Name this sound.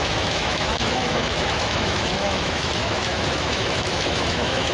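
rain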